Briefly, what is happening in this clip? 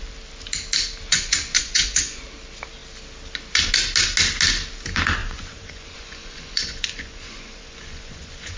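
Small aluminium parts of an RC car chassis clicking and tapping as they are handled and fitted by hand. There are scattered clicks.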